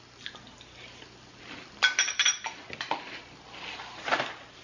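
Metal spoons clinking against cut-glass cereal bowls: a quick run of ringing clinks about two seconds in and a few more just after, with a short noise near the end.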